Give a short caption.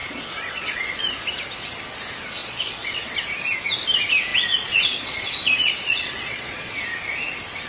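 Birds chirping.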